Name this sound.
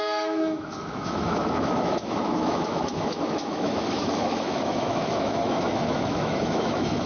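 freight train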